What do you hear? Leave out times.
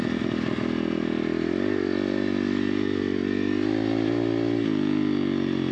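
Apollo RFZ 125cc pit bike's single-cylinder four-stroke engine running under load, its revs rising and falling again and again as the throttle is worked.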